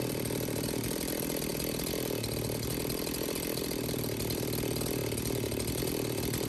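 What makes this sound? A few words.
chainsaw engine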